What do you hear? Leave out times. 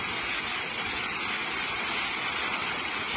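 Waterfall pouring into a plunge pool: a steady, unbroken rush of falling water.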